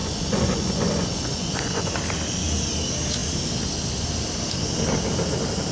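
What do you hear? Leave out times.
Blue butane cartridge torch hissing steadily as its gas is turned on.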